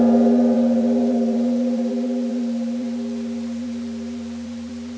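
A temple bell ringing after a single strike, a steady hum of several tones that slowly fades away.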